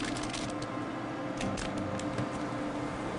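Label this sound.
stirring spatula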